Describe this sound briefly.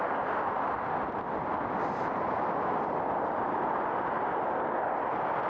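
Steady, loud rush of wind across the microphone while riding an electric unicycle at speed, mixed with traffic noise from the highway alongside.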